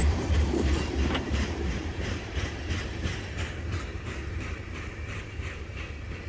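Freight train of loaded tank cars rolling past, wheels clacking over rail joints with a low rumble, fading steadily as the end of the train moves away.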